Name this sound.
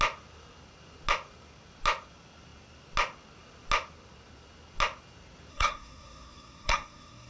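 metronome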